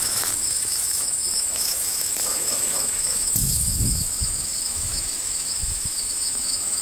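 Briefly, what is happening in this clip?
Insects chirping steadily in high, pulsing tones over a field.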